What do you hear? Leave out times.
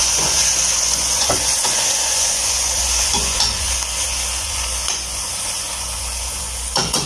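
Raw chicken pieces sizzling as they start to fry in hot olive oil with garlic and onion in a stainless steel pot.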